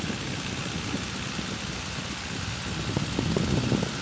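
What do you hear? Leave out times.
De Havilland Tiger Moth's engine running steadily in cruise flight, heard from the open cockpit mixed with heavy wind rush over the microphone.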